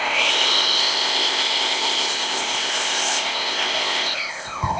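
Electric miter saw starting up with a quickly rising whine and cutting through a wooden 2x4 at a 45-degree angle. About four seconds in, the trigger is released and the blade spins down with a steadily falling whine.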